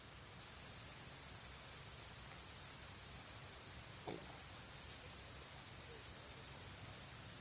La Coursonnière, Saint-Ouen-des-Alleux, France - Crickets Chorus near the Couesnon.
Singing crickets near the Couesnon on a quiet summer night.